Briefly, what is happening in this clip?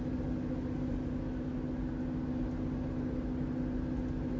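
ADL Enviro 400 double-decker bus heard from on board while under way, its engine running at a fairly steady pitch under a constant rumble of road noise.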